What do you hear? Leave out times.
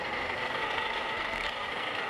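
Engine sound of a radio-controlled MAN TGA scale heavy-haulage truck: a steady, even running drone as it drives slowly.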